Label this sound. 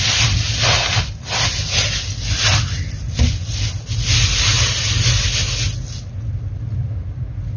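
plastic bag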